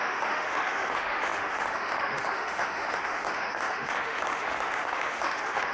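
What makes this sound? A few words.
applause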